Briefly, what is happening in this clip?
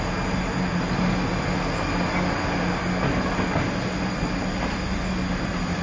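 Heavy diesel engines of Hino dump trucks running, a steady dense rumble with a constant hum.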